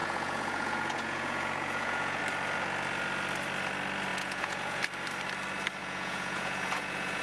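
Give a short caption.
TYM T413 sub-compact tractor's diesel engine running steadily while the grapple loader works, with a few sharp knocks.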